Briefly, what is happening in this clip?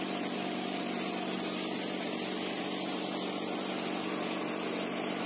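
Eicher 650 tractor's diesel engine running steadily under load as it pulls a double disc harrow through the soil.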